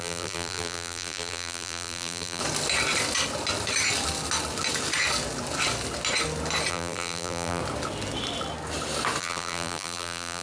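Hot ghee tempering of cumin, chilli and grated ginger sizzling as it is poured into cold buttermilk, with a metal spoon scraping and tapping the small pan to get the last of it out. A steady hiss runs under frequent sharp clicks.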